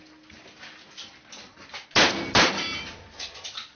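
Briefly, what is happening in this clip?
Gunfire on a cowboy action stage, with steel targets ringing after the hits.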